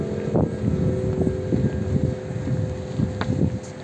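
Wind buffeting the camera microphone in irregular low gusts, with a faint steady hum underneath.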